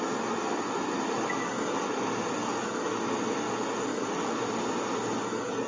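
Handheld gas blowtorch flame burning with a steady hiss as it heats a metal strip to melt the solder placed on the joint, fading out at the very end.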